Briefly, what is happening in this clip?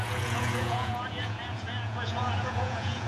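A field of six-cylinder stock cars racing around a short oval, their engines making a steady, dense drone as they circle, mixed with a PA announcer's voice.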